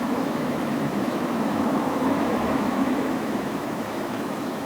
Soundscapes > Urban
Splott - Ambience Plane Cars Birds - Railway Street
fieldrecording, splott, wales